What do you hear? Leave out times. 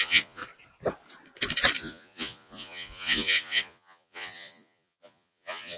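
Irregular clicks, knocks and rustles of a folding metal-framed camp table being opened out and a bag set down on it.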